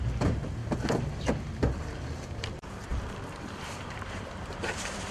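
A few sharp knocks and clicks in the first two seconds over a steady low rumble.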